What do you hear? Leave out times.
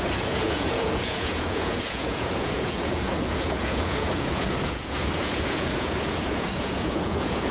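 Freight train of covered hopper cars rolling past at close range: steady rumble and clatter of steel wheels on the rails, clicking over the rail joints.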